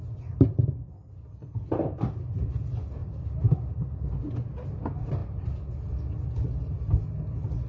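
A few light knocks and clatters of a bottle and other things handled and set down on a table, over a steady low rumble.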